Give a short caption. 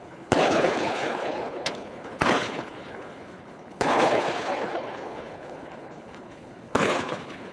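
Phantom Fireworks Big Red One, a 500-gram, 12-shot consumer firework cake, firing shot after shot.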